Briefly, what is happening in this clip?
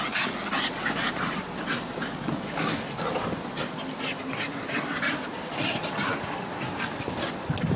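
Two Staffordshire bull terriers play-fighting, panting and huffing in quick irregular breaths.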